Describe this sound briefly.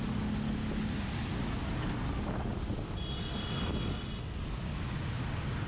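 Wind rushing over the microphone and road noise from a moving vehicle, with a low engine hum that rises and falls.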